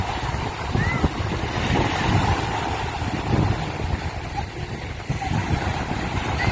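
Wind buffeting the microphone over a steady rushing outdoor noise.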